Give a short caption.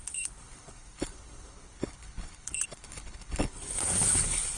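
Handheld OBD2 scan tool's keypad beeping as its buttons are pressed to move through the menus.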